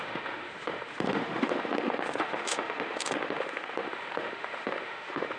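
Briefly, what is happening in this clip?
Aerial fireworks going off in a dense, rapid crackle.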